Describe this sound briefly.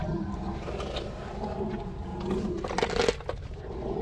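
Asian elephant eating a watermelon at close range, crunching and cracking the fruit as it chews. Several sharp cracks come through.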